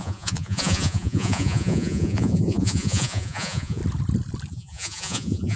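Wind buffeting the microphone over water slapping against a small fishing boat's hull. Several brief, sharp knocks are scattered through it.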